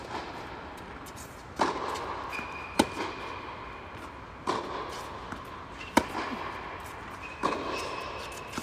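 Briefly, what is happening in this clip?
Tennis rally in an indoor tennis hall.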